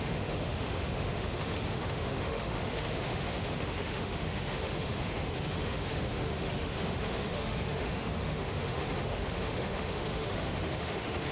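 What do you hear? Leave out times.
Empty sugarcane cars of a U.S. Sugar freight train rolling steadily past, their steel wheels running over the rails.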